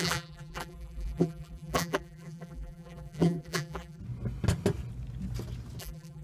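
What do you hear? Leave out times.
Sheet-metal cover and plastic parts of a laser printer fuser assembly being handled and fitted back into place: a scattering of separate sharp clicks and knocks.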